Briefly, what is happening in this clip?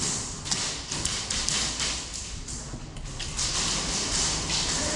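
Thuds and taps of an airsoft player moving on foot through plywood rooms: footsteps and gear knocking, with stretches of hiss coming and going.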